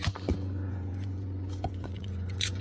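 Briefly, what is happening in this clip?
Sharp knocks of a blade being driven down into a block of wood to split off kindling, five in quick succession.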